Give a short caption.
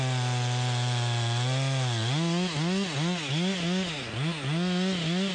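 Stihl two-stroke chainsaw running at high revs, its engine speed rising and falling as it cuts wood.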